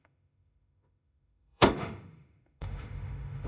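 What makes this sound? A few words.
pistol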